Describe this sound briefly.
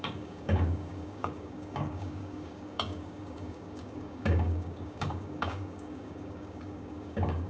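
Wooden spatula stirring and tossing minced meat and green capsicum in a non-stick wok: irregular scrapes and taps against the pan, with three heavier knocks spread through, over a steady low hum.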